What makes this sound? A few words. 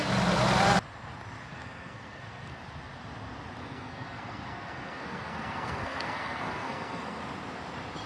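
truck horn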